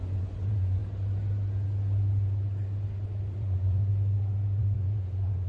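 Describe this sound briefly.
Steady low engine hum over a wash of outdoor background noise.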